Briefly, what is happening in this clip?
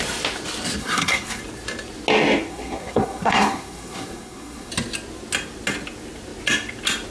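A metal hand tool clinking and scraping against a metal electrical outlet box, making irregular metallic clicks and knocks, with a few louder clanks scattered through.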